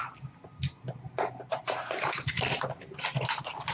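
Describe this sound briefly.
Cardboard trading-card box being opened and a card pack torn open by hand: a run of short tearing and crinkling noises.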